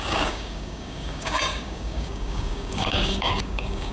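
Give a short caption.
A knife cutting down through a frozen coffee semifreddo studded with chocolate chips.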